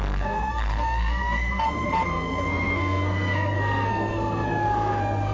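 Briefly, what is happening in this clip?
Fire engine siren wailing over a steady low rumble of the truck. The siren's pitch rises and falls slowly.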